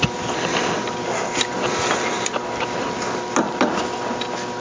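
A steel hand tool tapping and clicking against a set-screw collar on a gear shaft in a Monarch 12CK lathe gearbox, working at what looks like a broken set-screw tip. There are a handful of sharp metallic ticks, the loudest two close together a little past halfway, over a steady faint hum.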